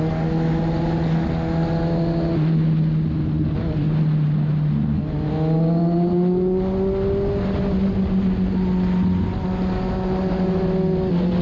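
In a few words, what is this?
motorcycle engine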